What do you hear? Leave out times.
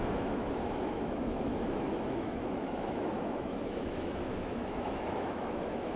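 Container freight train's wagons rolling past at close range.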